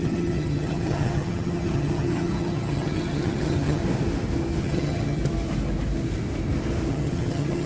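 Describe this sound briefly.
A freight train of autorack cars rolling past close by: a steady rumble and clatter of steel wheels on the rails. A steady squealing tone runs over it, and there are a few sharper knocks here and there.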